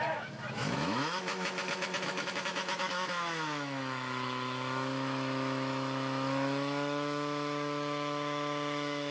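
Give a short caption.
Spectators shouting over a low rumble.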